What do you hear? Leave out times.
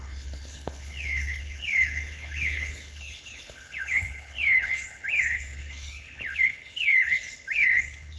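A bird calling over and over.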